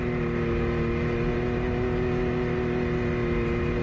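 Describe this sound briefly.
A vehicle engine running at a steady speed.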